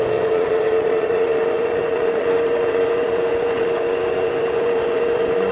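Small motorcycle engine running at a steady cruising speed, a constant drone that holds one pitch throughout, with wind and road noise under it.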